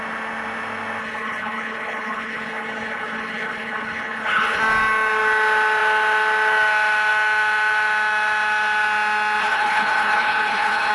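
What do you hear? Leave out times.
Dremel-like high-speed spindle whining steadily as its thread-milling cutter cuts a 1 mm pitch thread into a 20 mm brass workpiece on a lathe.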